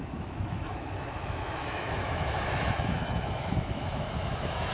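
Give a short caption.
Boeing 737-800's CFM56 jet engines running steadily as the airliner touches down and rolls out along the runway, with a faint whine over the roar.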